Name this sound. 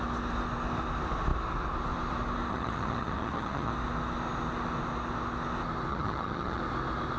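engine room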